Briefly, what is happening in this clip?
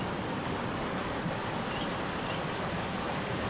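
Mountain stream rushing over rocks close by, a steady, even wash of water.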